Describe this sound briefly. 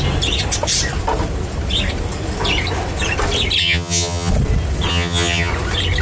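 Budgerigars chirping and warbling in short high calls.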